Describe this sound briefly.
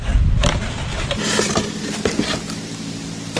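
Cardboard shipping box being opened by hand: flaps pulled open and folded back, with a run of scrapes and knocks of cardboard.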